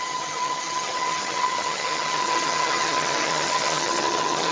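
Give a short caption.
JR Freight EH500 electric locomotive running light past at close range and away.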